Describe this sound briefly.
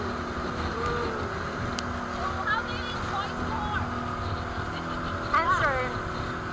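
Outrigger boat's engine droning steadily under a wash of wind and rough water, with passengers' voices laughing and crying out now and then, including a few short rising-and-falling cries.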